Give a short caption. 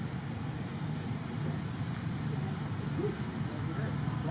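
Outdoor background: a steady low rumble like distant road traffic, with faint far-off voices now and then.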